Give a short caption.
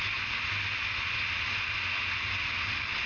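Kawasaki ZX-6R sportbike riding at steady freeway speed.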